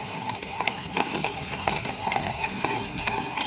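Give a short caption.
Table-top wet grinder running, its stone rollers turning in the steel drum and churning thick urad dal batter: a steady churning noise with a dense patter of small clicks.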